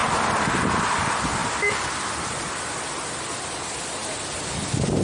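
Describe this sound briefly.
Steady outdoor background noise picked up by a body-worn camera's microphone.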